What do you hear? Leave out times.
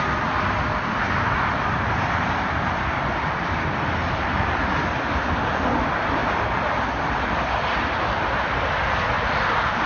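Steady, distant roar of Blue Angels F/A-18 Hornet jet engines as the formation flies its climb with smoke on.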